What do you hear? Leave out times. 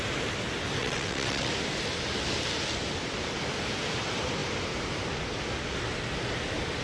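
Sea surf breaking and washing over rocks, with wind buffeting the microphone.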